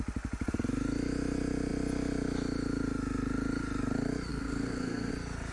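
Honda CRF250L's single-cylinder four-stroke engine thumping at idle, then rising about a second in to a steady higher speed for several seconds before dropping back toward idle near the end.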